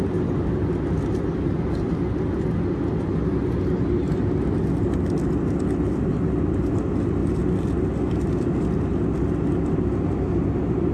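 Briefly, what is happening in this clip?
Jet airliner cabin noise at cruise, heard from a window seat beside the engine: a steady, deep rumble of engine and airflow that does not change.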